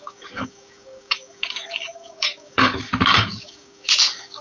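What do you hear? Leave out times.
Metal parts of a Tokarev-type 30 bore pistol clicking and clacking as it is handled and reassembled: scattered sharp clicks and knocks.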